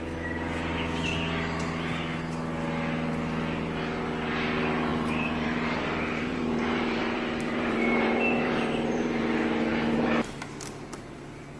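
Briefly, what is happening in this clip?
A steady machine-like hum holding one pitch with many overtones, with faint rustling and a few short high chirps over it.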